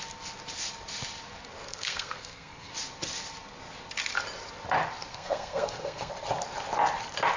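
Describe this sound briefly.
Spatula scraping and stirring toasted oats and nuts into a honey mixture in a glass bowl: irregular short scrapes and light taps, with baking paper rustling as the mixture is pushed off it.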